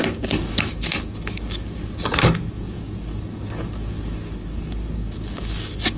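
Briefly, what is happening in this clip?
Glossy glitter slime being stretched and handled by hand, making scattered crackling, tearing pops, with sharp clicks from plastic containers and jars. The sounds come in short clusters with quiet stretches between.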